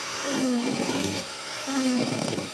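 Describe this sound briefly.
Handheld electric power tool working on rotted wood, its motor pitch repeatedly dropping under load and climbing back as it frees up.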